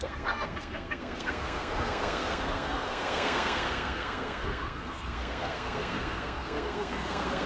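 Sea surf washing onto a sandy beach, rising and falling in slow washes, with wind rumbling low on the microphone.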